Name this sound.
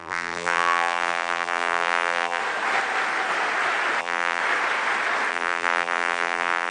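audience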